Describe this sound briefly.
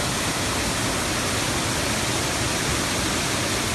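Small waterfall pouring over a rock face into a shallow pool on a pebble bed, a steady, even rush of falling water.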